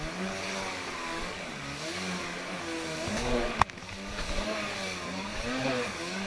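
Kawasaki 550 stand-up jet ski's two-stroke twin engine running at speed, its pitch swinging up and down over and over, over the rush of water spray. One sharp knock about three and a half seconds in.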